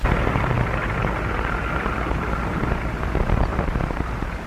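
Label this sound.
fire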